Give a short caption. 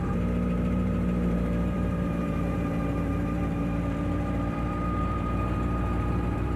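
Tractor-powered wheat thresher running with the tractor's engine driving it: a loud, steady mechanical drone under a high steady whine.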